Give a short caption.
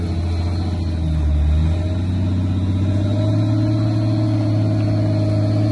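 Off-road 4x4's engine running under load at fairly steady revs.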